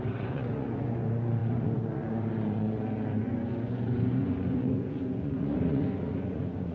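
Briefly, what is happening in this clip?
Sprint car V8 engines running hard on a dirt track, a steady loud drone whose pitch shifts a little as the cars slide through the turn.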